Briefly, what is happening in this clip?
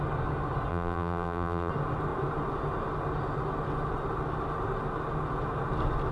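Steady engine and road noise of a car driving, heard from inside the cabin, with a low hum underneath.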